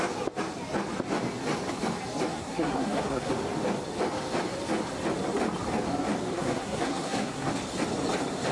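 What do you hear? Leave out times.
Steam-hauled train running, heard from the carriage: a rapid, even beat of exhaust chuffs and wheels clicking over the rails, with a hiss of steam.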